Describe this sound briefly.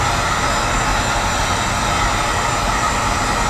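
Handheld electric heat gun running steadily, blowing hot air onto a PVC bow limb to soften the plastic for bending.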